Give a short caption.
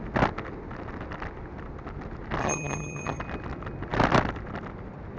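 Wind rushing over the microphone and road rumble from a moving bicycle. Several sharp knocks from bumps in the road come through.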